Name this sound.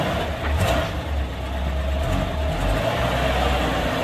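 car engine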